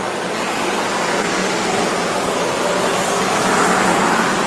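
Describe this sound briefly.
Handheld propane torch with a flame spreader tip, run over a fresh coat of epoxy resin. A soft gas hiss.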